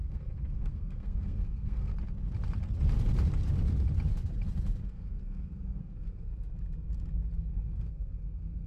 Denali bus, Alaska
ride on the last bus in Denali national park for 2008 season